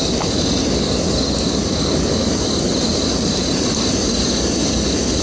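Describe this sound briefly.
Crumbed fish frying in a pan of oil on a portable gas canister stove: a steady sizzle.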